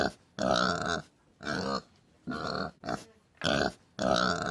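Domestic pig grunting, about seven short grunts in a row.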